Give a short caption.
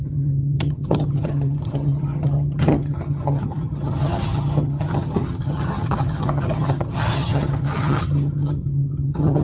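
Cardboard box and foam packing inserts being handled, scraping and rustling, with a few knocks.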